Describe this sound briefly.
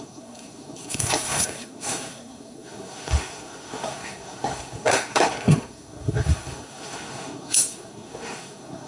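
Small metal valve spring seats clinking and tapping against an aluminium cylinder head as they are handled and set into the valve bores. The clicks are scattered.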